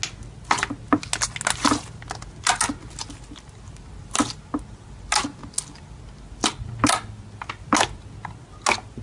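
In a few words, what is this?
slime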